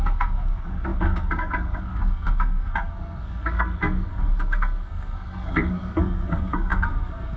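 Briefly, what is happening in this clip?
Dirt Super Late Model race car's V8 heard on board, running with a steady low rumble and no big revving. Frequent sharp rattles and knocks from the car come through over it.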